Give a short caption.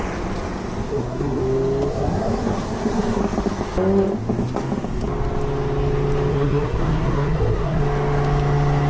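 Car engines at speed, heard from inside the cabin: a steady engine drone.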